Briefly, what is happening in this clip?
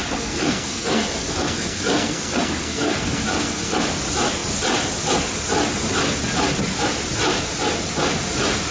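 Steam locomotive exhaust chuffing as it pulls away.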